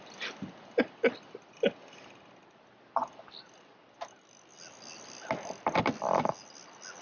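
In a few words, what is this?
fishing reel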